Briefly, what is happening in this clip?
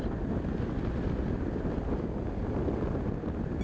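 Steady rush of air streaming past the onboard camera of a Reichard Blizzard glider in flight: wind noise buffeting the microphone, with no engine sound.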